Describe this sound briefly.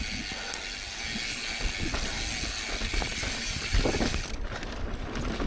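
Mountain bike's rear freehub ticking rapidly while coasting, over the rumble and rattle of tyres on a rough dirt trail.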